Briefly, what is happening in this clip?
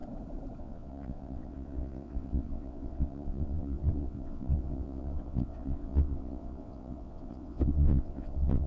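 Muffled underwater rumble and water sloshing picked up by a submerged camera, swelling and fading unevenly, with scattered sharp clicks and knocks.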